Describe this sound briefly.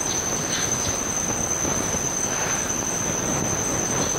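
Crickets trilling in one steady, unbroken high tone.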